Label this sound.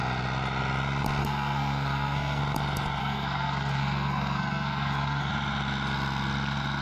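tractor engine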